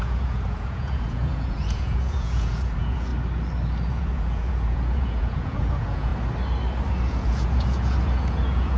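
Steady low rumble of road traffic, with birds giving short high chirps now and then over it.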